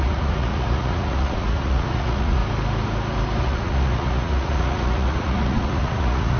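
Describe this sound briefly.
Engine idling steadily, a low drone that does not change.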